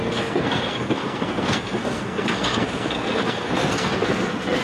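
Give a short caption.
Passenger railcars rolling past: a steady rumble of steel wheels on the rails with irregular clicks and clatter from the trucks.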